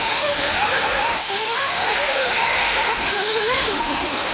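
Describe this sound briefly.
Several radio-controlled 4x4 off-road buggies racing together, their motors whining and revving up and down in a steady overlapping din as they accelerate and brake round the track.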